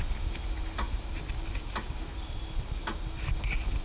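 Railroad crossing signal clicking about once a second while its lights flash and the gate arms rise, with wind rumbling on the microphone.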